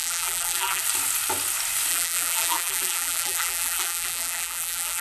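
Shallots and chillies sizzling steadily in hot oil and sweet soy sauce in a nonstick wok, stirred with a plastic slotted spatula that scrapes and knocks lightly against the pan.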